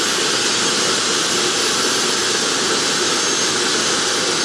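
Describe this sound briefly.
Homemade turbojet engine, built around a turbocharger, running at a steady speed: a constant loud rushing roar with a faint high whine on top, with no change in pitch or level.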